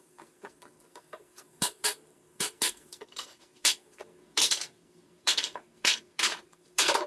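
Hammer blows on a wooden pallet, knocking its nailed deck boards loose. It is a quick, uneven run of sharp knocks, faint at first and louder after about two seconds.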